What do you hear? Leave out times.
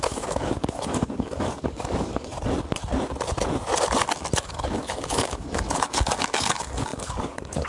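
Close-miked chewing of powdery freezer frost: dense, continuous crunching and crackling.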